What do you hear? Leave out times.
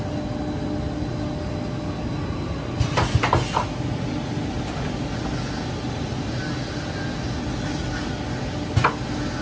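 Steady din in a steel radiator-panel workshop, with sharp metallic clanks as steel panels are handled on the production line.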